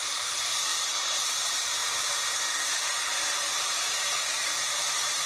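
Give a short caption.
Large vertical band saw of a log sawmill cutting lengthwise through a log as it is fed through the blade: a loud, steady, high-pitched hissing whine without pauses.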